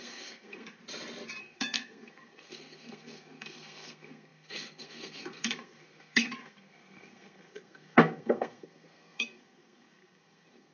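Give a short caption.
Chisel cutting a small wooden piece turning on a bow lathe: a rough scraping that comes and goes in irregular strokes, with a few sharper knocks.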